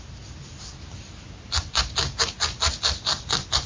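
Rapid repeated pokes of a felting needle through wool into a foam pad, about five or six short scratchy ticks a second. They start just under two seconds in, after near silence.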